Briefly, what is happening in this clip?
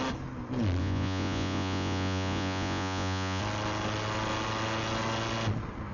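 Skoda Fabia 1.6 TDI diesel engine through a straight-through exhaust, pulling hard with its note climbing steadily.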